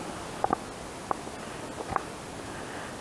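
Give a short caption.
Footsteps on a sandy, grassy riverbank.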